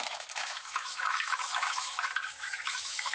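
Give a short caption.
Kitchen tap running into a sink in four spells, splashing over food being rinsed.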